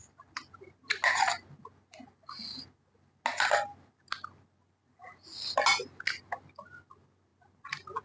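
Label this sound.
chewing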